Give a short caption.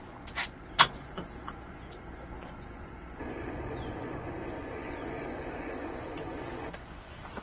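A Coca-Cola aluminium can being handled.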